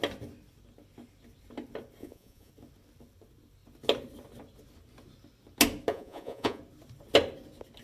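Hands fitting a red plug into the wiring beside the battery, making a series of sharp clicks and knocks, about six, the loudest in the second half.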